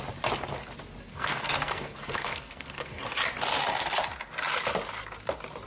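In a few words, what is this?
plastic pots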